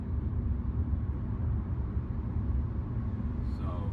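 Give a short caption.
Steady road and tyre rumble with engine drone inside the cabin of a 2017 Toyota Corolla cruising at highway speed.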